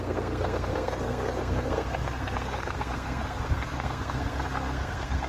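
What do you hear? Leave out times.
Motorcycle engine running steadily under way, with road and wind noise.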